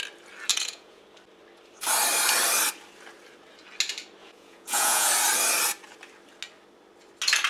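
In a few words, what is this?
spray can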